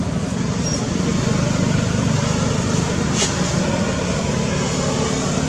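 Steady low rumbling background noise, like distant traffic, with one sharp click about three seconds in.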